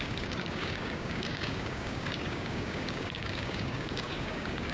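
Steady loud rushing noise outdoors, with faint crackling of a plastic bag being handled.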